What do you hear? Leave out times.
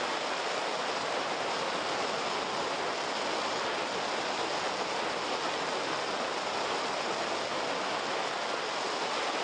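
Steady, even rushing noise inside a moving car on a snowy road, picked up by a dashcam's microphone.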